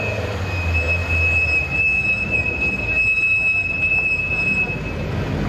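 Historic Ford Escort Mk2 rally car's engine running low as the car rolls down off the podium ramp, under a steady high-pitched whine that holds for about five seconds and then stops.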